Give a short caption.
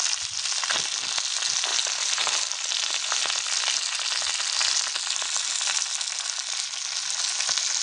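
Vanjaram fish, green chillies and curry leaves frying in oil on an iron dosa griddle: a steady sizzle with fine crackling.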